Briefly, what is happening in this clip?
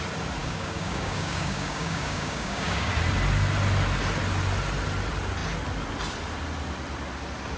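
Toyota Crown Royal's 3.0-litre V6 running through an aftermarket muffler as the car pulls away.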